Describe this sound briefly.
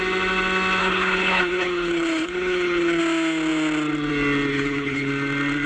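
Suzuki RG150 single-cylinder two-stroke engine at race pace, recorded onboard. The revs sag and climb back through the corners, with sudden steps in pitch at gear changes a few times.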